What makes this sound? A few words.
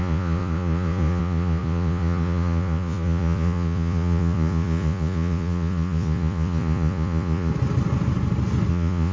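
train horn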